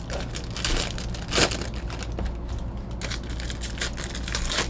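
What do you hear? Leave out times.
Foil wrappers of Bowman Jumbo baseball card packs being torn open and crumpled by hand: faint, irregular crinkling and tearing, with a few louder crackles.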